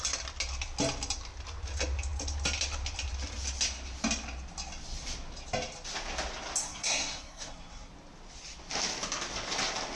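A puppy eating dry kibble from a stainless steel bowl: irregular crunching and clicks of pellets and teeth against the metal.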